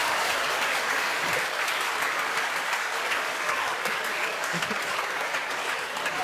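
Large audience applauding, dense clapping that eases off slightly toward the end.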